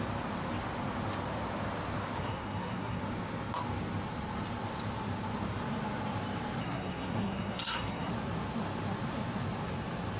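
Two sharp clinks of tableware, about four seconds apart, over a steady background hum.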